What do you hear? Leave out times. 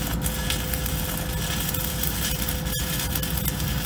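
Stick-welding arc on the steel frame crossmember of an RV trailer.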